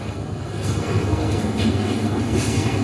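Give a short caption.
Kitchen cooking sounds: water poured into a stone-coated cooking pot.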